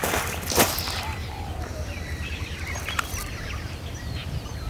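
Two or three footsteps crunching on dry, litter-strewn ground in the first second, then birds chirping over a low steady rumble.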